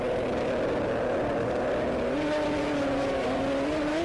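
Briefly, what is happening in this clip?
Racing outboard engine of an 850cc Modified Runabout race boat running hard, heard onboard.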